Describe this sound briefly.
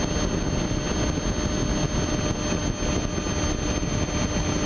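Motor and propeller of a small aircraft running at steady power, heard from the camera on board, with wind rushing over the microphone; a steady whine sits on top of the noise throughout.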